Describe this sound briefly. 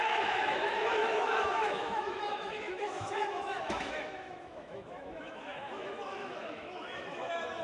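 Futsal ball being kicked and bouncing on a sports-hall floor, with players' shouts echoing in the large hall.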